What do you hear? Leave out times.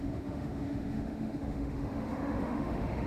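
Newcastle light rail tram (CAF Urbos 100) standing at a stop, giving off a low steady hum.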